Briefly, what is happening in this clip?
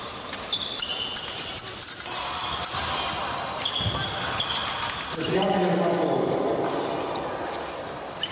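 Echoing sports hall with épée fencers' footwork: repeated thuds of feet on the piste over a wooden floor, with short high squeaks among them.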